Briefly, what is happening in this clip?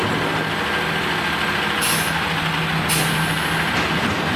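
Freightliner rear-loading recycling truck's diesel engine running steadily.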